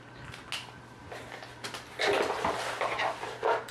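Handling of art pens and their packaging: a sharp click under a second in, then bursts of rustling from about two seconds in.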